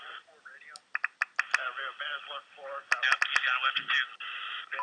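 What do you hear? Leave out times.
Radio chatter of a US Army Apache helicopter crew.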